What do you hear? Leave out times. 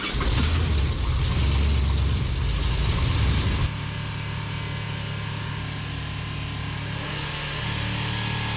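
Supercharged 454 Chevrolet big-block V8 running under load on an engine dyno, held at a steady speed around 4,000 to 4,500 rpm.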